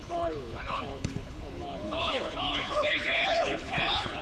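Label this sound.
footballers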